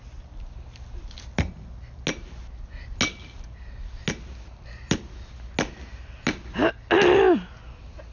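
Baseball bat striking a hard, thick-walled pumpkin on grass, about nine sharp hits spaced under a second apart, the pumpkin too tough to split. A short cry falling in pitch breaks in about six and a half seconds in.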